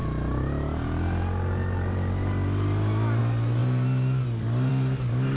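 Arctic Cat four-wheeler's engine running as it is ridden. Its pitch climbs about half a second in, then dips and picks up again twice near the end as the throttle is eased off and reopened.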